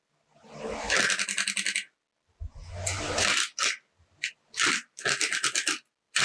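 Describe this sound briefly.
Cordless impact driver hammering in repeated short bursts of rapid clicks, working the screws that hold a bench vise's steel jaw plate.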